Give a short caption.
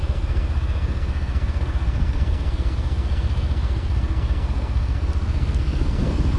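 Kawasaki Ninja 300 parallel-twin engine running as the bike rides in traffic, under a steady low rumble.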